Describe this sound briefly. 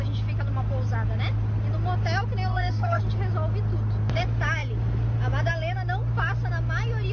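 Volkswagen Kombi engine running at cruise, heard from inside the cab as a loud, steady low drone.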